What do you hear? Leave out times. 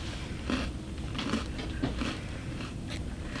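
An Oreo cookie bitten and chewed, a string of irregular crunches from one big mouthful.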